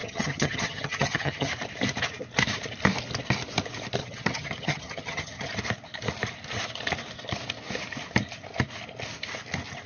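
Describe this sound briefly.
A dog eating from a plastic tub, close up: a rapid, irregular run of wet chewing, smacking and licking sounds, with clicks of tongue and teeth against the plastic.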